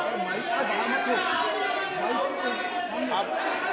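Many voices talking over one another at once: overlapping chatter of members in a parliamentary chamber, with no single speaker standing out.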